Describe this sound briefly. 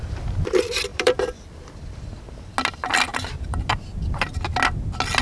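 Aluminium parts of a Trangia 27 storm cooker clinking and scraping against each other and on rock as the stove is unpacked and assembled: scattered sharp clicks and clatters with handling noise between them. A steady low wind rumble on the microphone runs underneath.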